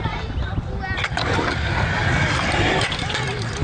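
Stunt scooter wheels rolling on skatepark concrete over a low rumble, with a few sharp clacks of the scooter striking the concrete.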